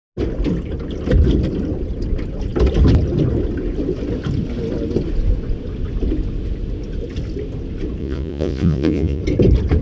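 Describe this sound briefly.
Gear being handled aboard a small boat: scattered knocks, clicks and clatter over a steady low rumble.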